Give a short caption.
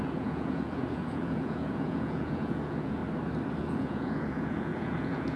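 Steady low background hum that holds at one level throughout, with no clear events in it.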